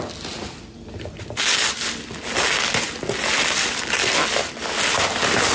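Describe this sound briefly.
Bubble wrap and cardboard wrapping crinkling and rustling in irregular bursts as a parcel is cut open and unwrapped by hand.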